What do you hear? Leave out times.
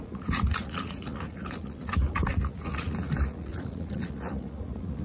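A Kooikerhondje puppy chewing a hard white dog chew: irregular crunching bites and crackles as she gnaws at it.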